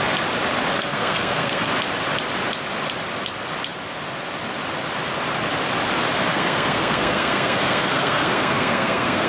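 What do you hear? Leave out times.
A loud, steady rushing noise like a waterfall or fast stream.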